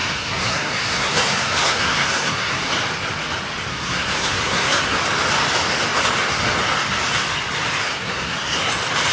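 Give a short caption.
Freight train of stake wagons loaded with steel pipes rolling past: a steady rumble and hiss of steel wheels on rail, with repeated clicks of wheels crossing rail joints.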